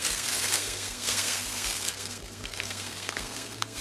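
Thin plastic shopping bag rustling and crinkling in uneven surges as hands dig through it, with a sharp click near the end.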